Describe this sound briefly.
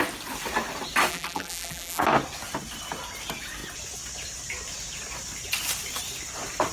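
Scattered hollow knocks and clacks of green bamboo poles being handled and set against each other on a roof frame.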